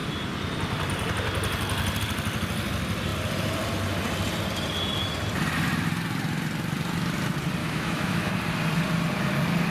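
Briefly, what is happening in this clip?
Street ambience of light road traffic, with vehicle engines running and passing, in several takes that change abruptly at the cuts.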